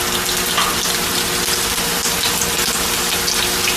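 Shrimp fritters frying in hot oil in a skillet: a steady sizzle with many small scattered pops and crackles.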